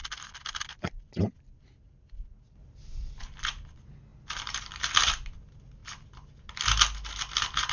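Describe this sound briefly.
Non-magnetic QiYi 2x2 speedcube being turned fast: rapid bursts of plastic clicking and scraping as its layers slide.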